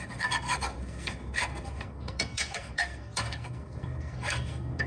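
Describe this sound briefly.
Steel screwdriver clicking, tapping and scraping against the hold-down springs and shoes of a Nissan X-Trail's rear drum-in-disc handbrake, in irregular metallic clinks, some in quick clusters.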